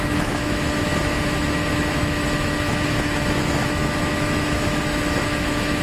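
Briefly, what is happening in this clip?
Brushless 1000 kV electric motor and propeller of a Quanum Observer RC plane running steadily in flight: a constant hum with air rushing over the airframe.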